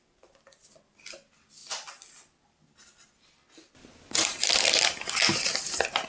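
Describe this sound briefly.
Parchment baking paper rustling and crinkling as it is handled in a plastic container, with scattered sharp clicks and taps. It comes in three bouts.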